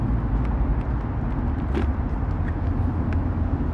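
Steady low rumble of background road traffic, with one sharp click about halfway through and a couple of faint ticks as the helmet and its visor are handled.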